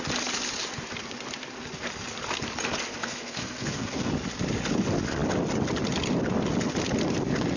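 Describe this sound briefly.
Mountain bike rolling down a dirt trail: tyres crunching over gravel and rocks, with the bike rattling in many quick small clicks and wind on the microphone.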